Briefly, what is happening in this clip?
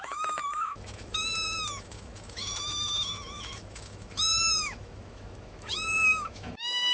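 Kittens meowing: about seven separate high-pitched mews and meows, the first thin ones from a newborn kitten, ending with one long, steady meow.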